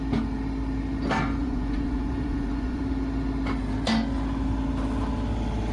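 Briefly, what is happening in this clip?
John Deere 35G mini excavator's diesel engine running steadily.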